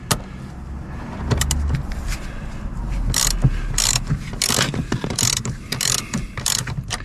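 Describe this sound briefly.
Hand socket ratchet clicking in irregular spells as it turns a bolt on a car seat rail, with metallic clinks of the socket and tool against the rail.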